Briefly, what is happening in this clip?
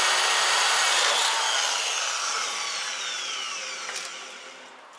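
Hand-held power drill boring into an aluminium frame profile in four runs.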